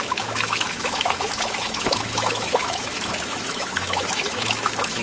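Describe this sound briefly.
Water trickling and pouring in thin streams off a mossy stone ledge: a steady running patter of many small splashes.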